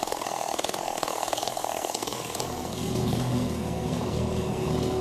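Chainsaw on a chainsaw guitar running at idle with a rapid rattling tick. About two and a half seconds in, a steady low hum joins it and the sound gets a little louder.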